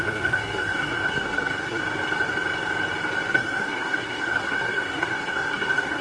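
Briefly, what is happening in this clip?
Aquarium equipment running: a steady electrical hum with a high, even whine over a light hiss, which does not change.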